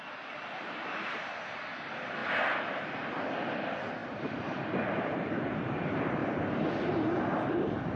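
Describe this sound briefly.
Jet airliner engines at high power on the runway.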